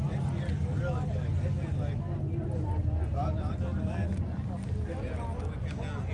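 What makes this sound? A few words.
car engine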